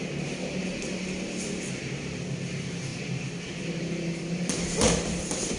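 Boxing gloves striking during sparring: a few short slaps, the loudest about five seconds in, over a steady low hum.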